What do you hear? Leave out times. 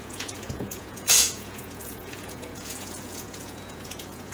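Scattered short, sharp clicks and snips over a faint background hiss: kitchen shears cutting through a fish and gloved hands handling it on a wooden cutting board.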